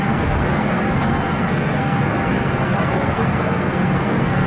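Steady cabin noise of a Boeing 787-8 Dreamliner taxiing: a low hum under an even rushing noise, unchanging throughout.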